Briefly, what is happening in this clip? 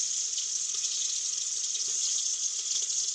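Sliced onion sizzling in hot oil with mustard and cumin seeds in an aluminium pressure cooker: a steady loud hiss with faint scattered crackles, the onion just added to the tempering.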